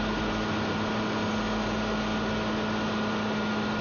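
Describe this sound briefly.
Road-paving machinery's engine running steadily at a constant speed: an even mechanical drone with a steady hum and no revving.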